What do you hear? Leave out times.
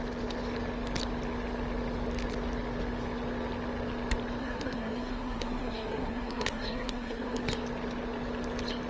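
Water at a rolling boil in a wok, a steady bubbling hiss over a constant electrical hum, with scattered small pops and ticks.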